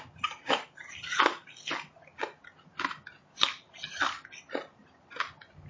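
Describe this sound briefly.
Crushed, refrozen ice being chewed close to the microphone.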